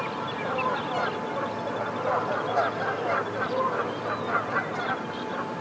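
A busy chorus of distant waterfowl: geese honking and ducks calling, many short calls overlapping without a break.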